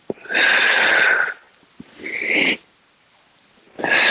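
A man breathing hard while exercising, heard close on the microphone: a long breath about half a second in, then a shorter one a little past the middle.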